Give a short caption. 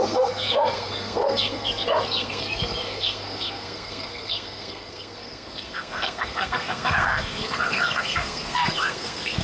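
Small birds chirping.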